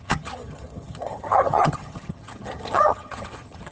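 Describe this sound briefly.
A dog barking: a double bark.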